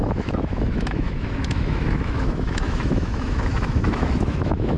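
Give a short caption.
Wind rushing over the microphone during a fast mountain-bike descent, with the tyres rolling over dirt and loose stones and the bike rattling and clicking over the bumps.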